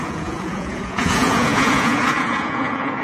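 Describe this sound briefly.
Russian military helicopter flying low, its engine and rotor noise steady.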